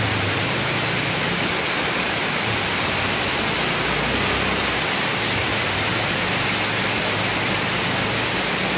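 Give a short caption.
Heavy rain pouring steadily.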